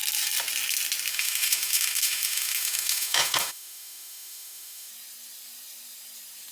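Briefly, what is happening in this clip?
Ramie-leaf red-bean rice cakes sizzling and crackling in a hot grill pan, with a couple of louder knocks as the pan is handled.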